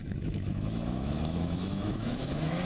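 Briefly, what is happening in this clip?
Fiat Punto rally car's engine accelerating hard on a gravel stage as it approaches.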